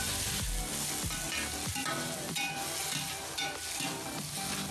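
Sliced onions sizzling as they fry in oil in a brass uruli, stirred with a metal spatula that scrapes and knocks against the pan in several sharp strokes.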